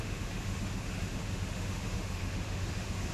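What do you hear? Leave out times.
An engine idling steadily, a low, even rumble.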